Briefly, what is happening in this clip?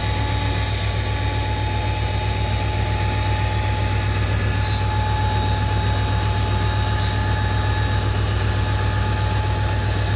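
Twin WDG4 diesel-electric locomotives accelerating under load, their turbocharged two-stroke V16 engines giving a steady low drone under a high-pitched turbocharger whine, the jet-engine sound of these locos.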